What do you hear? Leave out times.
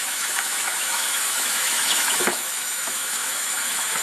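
Water running steadily from a hose into the wash tub of a Panda B45 twin-tub portable washing machine, filling it over a load of clothes.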